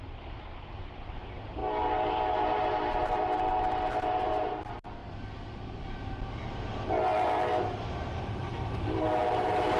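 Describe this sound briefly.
Diesel freight locomotive's air horn sounding six separate blasts, the last two a short and a long: the grade-crossing signal for the crossing it is approaching.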